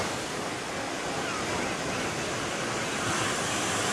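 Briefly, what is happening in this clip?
Ocean surf breaking and washing up a sandy beach, a steady rushing that swells and eases with each wave, with wind buffeting the microphone.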